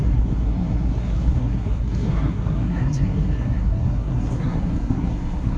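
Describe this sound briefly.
Steady, loud low rumble of road and wind noise inside a car moving at highway speed.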